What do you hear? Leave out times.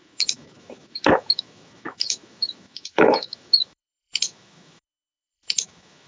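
Computer mouse and keyboard clicks: a dozen or so short, sharp clicks at irregular intervals while a presentation is being set up for screen sharing.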